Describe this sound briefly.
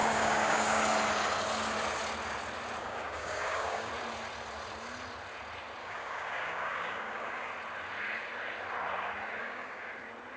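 Car engine revving on snow-covered ice, its pitch climbing and dropping repeatedly as the car slides.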